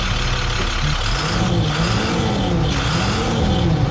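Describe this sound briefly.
International DT466 inline-six diesel engine running after a new crankshaft position sensor was fitted, its pitch rising and falling several times as the engine speed goes up and down.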